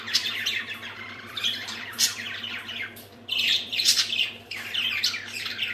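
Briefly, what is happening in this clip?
Several budgerigars chattering, a dense, unbroken stream of short chirping calls.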